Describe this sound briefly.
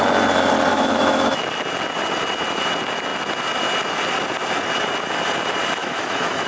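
Off-road side-by-side's engine running steadily while under way on a dirt trail.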